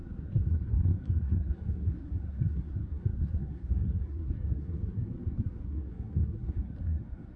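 Wind buffeting the microphone of a camera on a moving e-bike, over a steady low rumble of tyres rolling on rough asphalt, with a faint steady whine from the e-bike's electric motor underneath.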